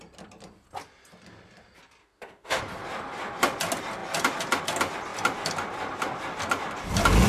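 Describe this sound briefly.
1943 Willys MB's four-cylinder flathead engine being started: after a few faint clicks.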